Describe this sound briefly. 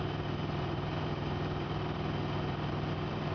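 Aquatic weed harvester's engine running steadily at a constant pitch.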